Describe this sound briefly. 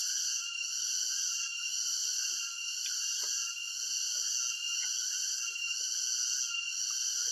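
Steady insect chorus: a high-pitched chirring with an even pulse, with a few soft clicks and knocks scattered through it.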